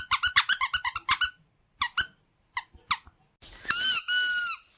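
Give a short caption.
A squeaky dog toy being squeezed over and over.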